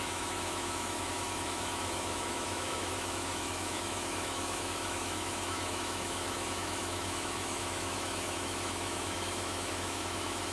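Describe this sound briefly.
Vapor blaster running continuously: a steady hiss of compressed air and water-abrasive slurry jetting from a 3D-printed plastic nozzle onto a metal part, over a steady machine hum.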